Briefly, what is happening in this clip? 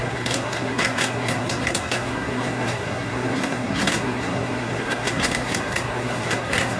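Pet rat gnawing the fibrous husk of a whole coconut: irregular runs of sharp little crunching clicks.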